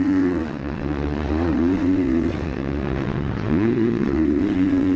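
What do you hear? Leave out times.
A 2021 KTM 250 SX-F motocross bike's single-cylinder four-stroke engine, heard from on board, revving up and backing off again and again as it is ridden hard around a dirt track. The pitch climbs with each throttle opening and drops off as the rider shuts off into corners.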